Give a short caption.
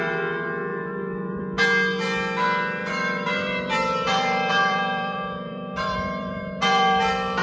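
Several church bells of different pitches in the Basilica da Estrela's tower ringing in quick runs of strokes. Their tones ring on and overlap.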